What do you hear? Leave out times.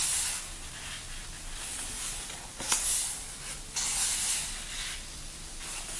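Thick paper pages of a paperback colouring book being flipped by hand.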